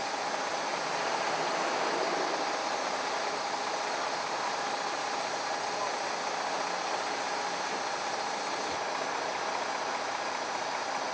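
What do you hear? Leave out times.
A vehicle engine running steadily: a constant, even mechanical noise with no changes in speed.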